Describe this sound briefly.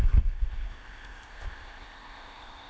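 Wind buffeting the microphone of a camera on a moving bicycle.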